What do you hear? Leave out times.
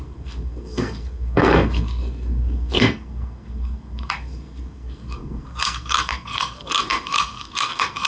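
A string trimmer's plastic recoil starter being handled on a wooden workbench.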